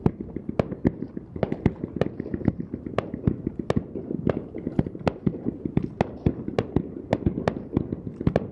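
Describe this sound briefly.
Fireworks display: a rapid, continuous run of crackling and popping shell bursts.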